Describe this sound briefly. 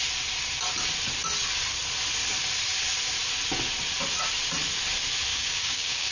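Stir-fry sizzling in a stainless steel wok while a metal spatula stirs and scrapes, clinking against the pan.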